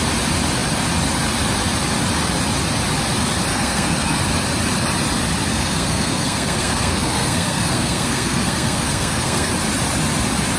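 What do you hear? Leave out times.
Waterfall pouring over rock ledges into a gorge: a steady, unbroken rush of falling water.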